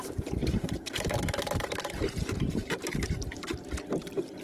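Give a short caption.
Water splashing and trickling around a small fishing boat, with irregular knocks and clatter on the hull as the boat is moved to a new spot.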